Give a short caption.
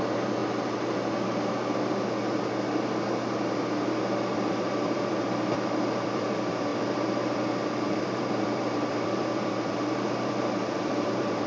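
Milling machine spindle running steadily at speed: a constant motor hum and whine with several steady tones.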